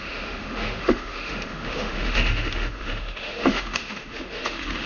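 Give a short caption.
Mountain bike rolling over a dirt trail: tyres on dirt and leaves, with many rattling clicks and knocks as the bike goes over bumps, and wind rumbling on the microphone.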